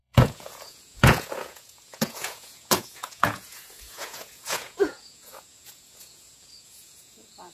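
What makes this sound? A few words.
hand tools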